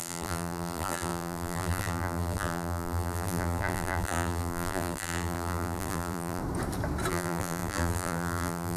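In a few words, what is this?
wire connector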